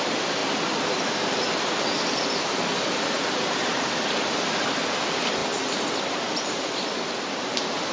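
Steady outdoor nature ambience: an even rushing hiss, with a few faint high chirps and a single sharp click about eight seconds in.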